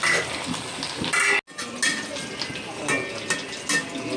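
Battered fish pieces deep-frying in hot oil in an iron wok, sizzling steadily, with several sharp metal clinks of a utensil against the wok or dishes, the loudest about a second in.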